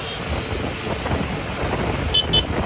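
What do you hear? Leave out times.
JCB 3DX backhoe loader's diesel engine running as it drives along the road, with tyre and road noise and wind on the microphone.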